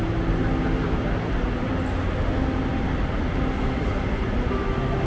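Steady hubbub of a busy airport departures hall: a low rumble with many indistinct voices overlapping.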